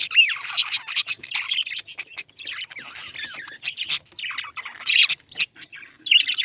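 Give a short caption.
A flock of budgerigars chattering continuously, a dense mix of warbling chirps and squawks, with scattered sharp clicks among them.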